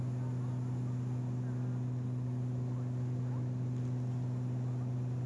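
Airliner cabin in flight: the steady, loud drone of the engines and airflow, with a constant low hum under an even rushing noise.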